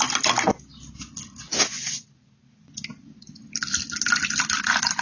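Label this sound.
pouring liquid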